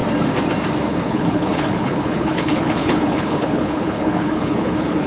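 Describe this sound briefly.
Inside a 2001 New Flyer C40LF transit bus under way.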